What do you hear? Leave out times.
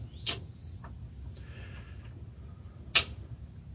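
Scattered sharp metal clicks and clinks of pliers working a steel lift cable and its fitting against a steel trailer gate frame, over a low steady background rumble.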